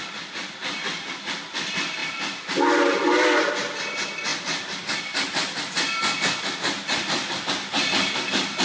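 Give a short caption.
Steam locomotive hauling passenger coaches past at speed.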